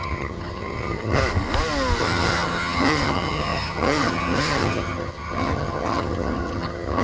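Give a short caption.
Dirt bike engine running hard under the rider, its revs rising and falling constantly over rough trail.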